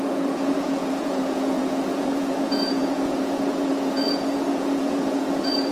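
Copper vapor laser unit running with a steady hum and fan-like noise. Three short high beeps come about a second and a half apart in the second half.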